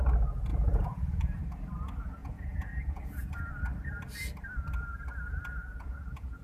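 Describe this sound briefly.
Car driving slowly, heard from inside the cabin.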